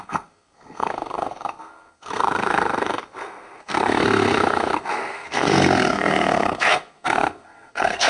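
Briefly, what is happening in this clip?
Gorilla calls.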